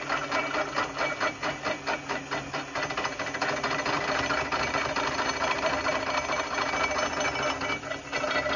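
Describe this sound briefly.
Milling machine face mill taking a light cut across steel angle iron: a steady, fast rhythmic chatter of the cutter's teeth on the metal.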